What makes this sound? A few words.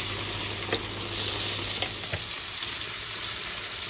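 frying oil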